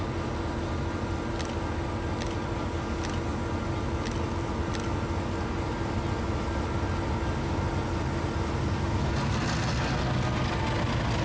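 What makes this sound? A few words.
vehicle engine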